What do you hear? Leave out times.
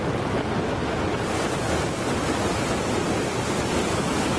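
Whitewater rapids rushing loudly over rocks, a dense, unbroken roar of heavy, foaming flow.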